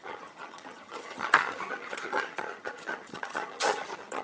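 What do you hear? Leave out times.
Dogs, a German Shepherd and a Siberian Husky, panting fast and irregularly as they wrestle in play.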